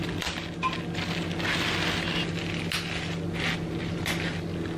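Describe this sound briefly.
Toothpick piercing a taut plastic oven bag.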